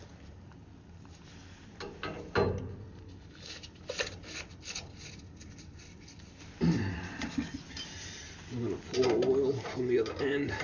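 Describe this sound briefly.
Metal parts of a heating-oil tank filter clinking and scraping, with plastic packaging rustling, as the filter cartridge and bowl are handled and fitted back onto the filter head.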